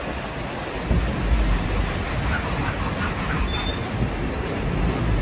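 Scania lorry's diesel engine running at low speed as the tractor unit reverses its low-loader trailer, with uneven low rumble from wind on the microphone.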